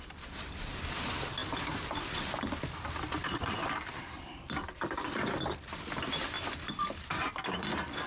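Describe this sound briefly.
Empty aluminium cans and glass and plastic bottles clinking and clattering against each other as they are handled in a vehicle's load tray, a continuous run of uneven knocks and clinks.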